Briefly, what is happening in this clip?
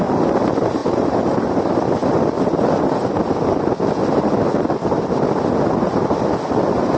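Steady road noise of a car cruising at highway speed on a concrete freeway: tyre roar and wind rush, even throughout with no changes.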